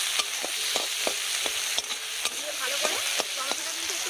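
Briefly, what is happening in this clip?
Chopped tomatoes and onions sizzling in mustard oil in an aluminium kadai, a steady frying hiss. A metal spatula stirs them, scraping and knocking against the pan with frequent sharp clicks.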